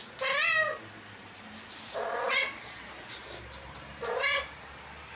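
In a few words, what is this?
cat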